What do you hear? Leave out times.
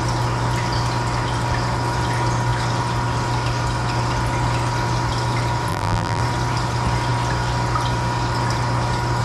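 Aquarium aeration bubbling steadily in a goldfish tank, air rising through the water with small pops and splashes at the surface, over a steady low hum.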